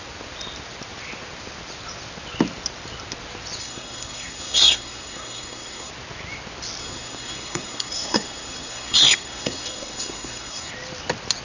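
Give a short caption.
Evening grosbeak pecking and cracking seeds on a feeder tray close to the microphone: scattered light clicks.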